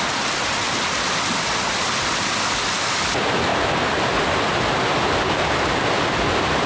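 Mountain stream rushing and splashing over boulders in a steady rush of water, growing louder and fuller about halfway through.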